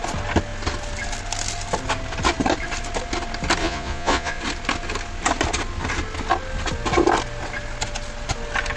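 Plastic clamshell packaging being handled and opened: a string of irregular plastic clicks, taps and crinkles.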